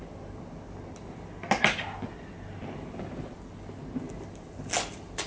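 Pet nail clippers snipping a cat's claws: a sharp double click about one and a half seconds in, then two more short clicks near the end.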